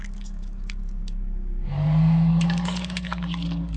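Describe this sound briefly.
A car tyre rolling over and crushing brittle plastic objects, stacked plastic bowls and a plastic toy among them, in a run of cracks, crunches and breaking snaps separated by short pauses. The car's engine runs low underneath.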